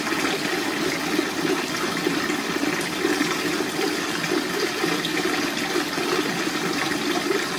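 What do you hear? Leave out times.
Steady rushing sound of running water, even and unbroken throughout.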